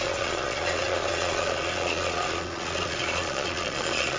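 A small motor running steadily, with a low hum under an even hiss.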